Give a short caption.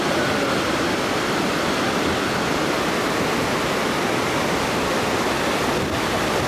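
Kegon Falls, a waterfall almost 100 metres tall, heard as a steady, even rush of falling water with no pauses or changes.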